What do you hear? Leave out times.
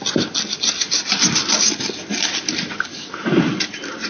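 Irregular small scratches, rubs and clicks as a wet Russian tortoise is handled and rubbed in a bath tub.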